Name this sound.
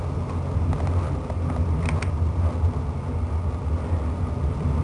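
train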